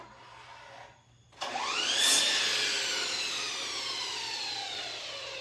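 Electric miter saw motor starting about one and a half seconds in with a fast-rising whine. It cuts briefly through a wooden slat, then coasts down with a long, slowly falling whine. A few faint knocks come before it starts.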